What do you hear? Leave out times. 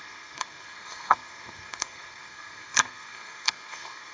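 Small ripples slapping against a camera held at the water's surface, heard as about five sharp, irregular clicks over a faint steady hiss.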